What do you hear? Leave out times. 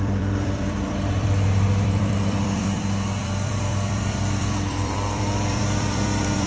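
A small engine runs steadily at a constant pitch as a stand-on mower pulls away.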